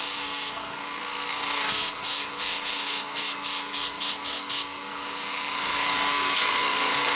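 Airbrush spraying in short hissing bursts as the trigger is pressed and released, several a second, laying fine white highlights on painted rivets. A faint steady hum runs underneath.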